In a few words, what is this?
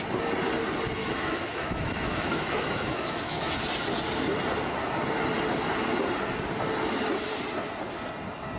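level crossing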